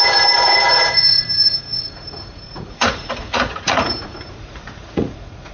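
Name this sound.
telephone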